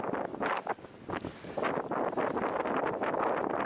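Wind buffeting the microphone, mixed with rustling, coming in irregular gusts with a brief dip about a second in.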